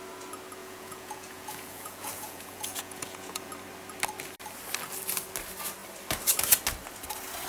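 Light clicks and knocks of a small dish of dry cat food being handled and set down on tatami, loudest about six to six and a half seconds in.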